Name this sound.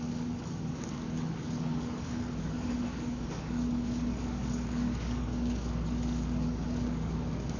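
shopping cart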